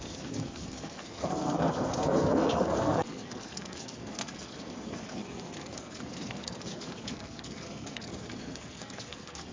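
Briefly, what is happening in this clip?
Steady rain falling.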